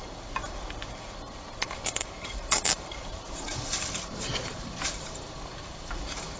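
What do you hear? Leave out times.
A plastic zip tie being pulled through its ratchet to cinch warp threads to a loom's apron rod: short ratcheting rasps in a few bursts.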